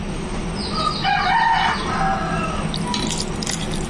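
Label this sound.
rooster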